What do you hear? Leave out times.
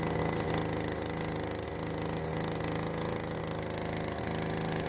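Steady machine hum of a solar-panel cleaning rig at work: the Solarcleano F1 robot's rotating brush running over the panels along with the water pump feeding its hose.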